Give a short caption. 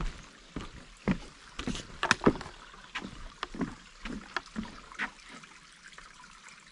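Footsteps of a hiker walking across a wooden footbridge, boots knocking on the planks at a steady walking pace.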